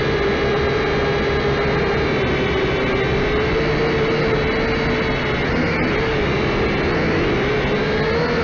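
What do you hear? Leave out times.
Syma X5C quadcopter's four small brushed electric motors and propellers buzzing steadily, heard close up through the drone's own onboard camera.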